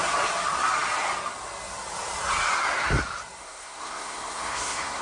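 Air rushing steadily through a handheld hose nozzle, swelling and dipping as a puppy mouths at it, with a single knock a little over two and a half seconds in.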